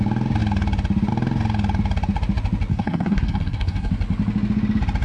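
1953 Royal Enfield Bullet's single-cylinder engine running with a rapid, even beat of exhaust pulses from its chrome silencer. It is a smooth-sounding engine.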